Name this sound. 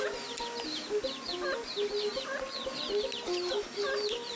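chicken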